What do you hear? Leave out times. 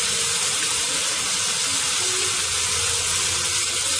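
Tofu slices sizzling steadily in hot oil in a frying pan under a chili-soy seasoning sauce.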